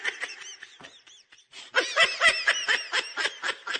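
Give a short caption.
High-pitched laughter.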